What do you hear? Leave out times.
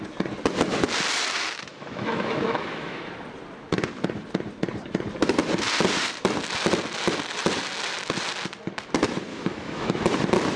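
MX1249B multi-shot fireworks cake firing shot after shot: tails launching and breaking into aerial bursts with dense crackling. There are brief lulls between volleys.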